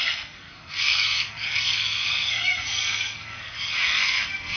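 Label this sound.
birds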